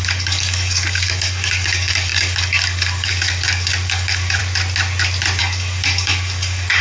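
Fork beating two eggs in a clear plastic container: quick, even clicking of the fork against the container, about five taps a second, with a few louder knocks near the end.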